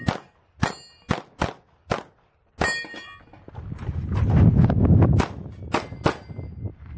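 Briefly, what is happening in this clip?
Rapid strings of pistol shots from an open-division STI pistol.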